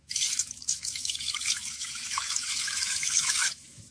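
Water pouring into a clay pot over a whole plucked pigeon, splashing for about three and a half seconds, then cutting off sharply.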